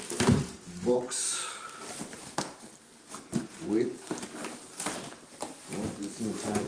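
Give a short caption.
Cardboard boxes being lifted and set down.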